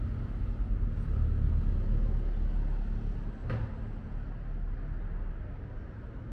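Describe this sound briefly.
City street traffic: motor vehicles passing.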